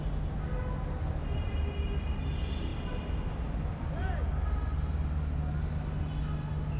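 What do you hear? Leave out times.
Dense city traffic din from the streets below the viaduct, with a steady low engine drone and a few short high toots.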